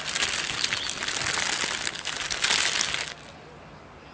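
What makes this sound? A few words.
rustling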